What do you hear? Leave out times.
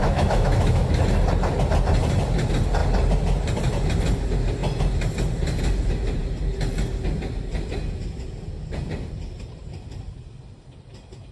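A JR 115 series electric multiple unit running across a steel girder railway bridge, with a dense rumble and rattle of wheels and bridge.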